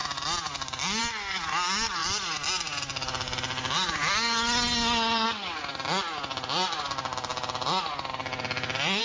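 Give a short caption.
Taylor 50cc two-stroke engine of a 1/5-scale RC buggy revving hard and easing off over and over as it is driven, its pitch rising and falling with the throttle.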